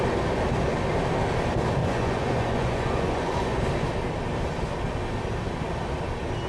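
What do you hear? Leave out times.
Indian express train's coach running at speed, heard from its open doorway: a steady rumble and rush of wheels on the rails.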